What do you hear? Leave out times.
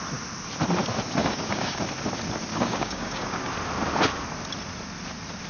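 Heavy polycotton tent canvas rustling and shifting in slow swells as someone moves about underneath it, with scattered clicks and knocks. A steady high insect drone runs underneath.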